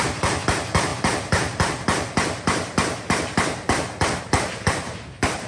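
A steady, evenly spaced run of sharp clicks, about four a second, each with a short ringing tail.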